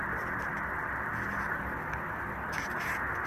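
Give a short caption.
Steady outdoor background noise: a low hum under an even hiss.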